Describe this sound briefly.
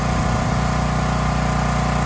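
Champion 100110 portable generator, converted with a tri-fuel kit and fed from a propane tank, running steadily at an even, unchanging speed.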